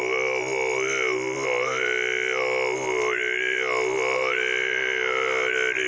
Speech > Solo speech
recorded at mobile phone